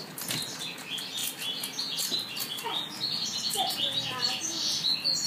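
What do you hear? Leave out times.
Mini lop rabbit chewing fresh anise fronds: a quick, irregular run of crisp crunching clicks from its teeth.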